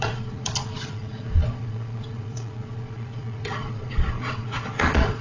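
Scattered clicks and taps from working a computer's mouse and keyboard, with two louder ones close together about four and a half seconds in, over a steady low electrical hum.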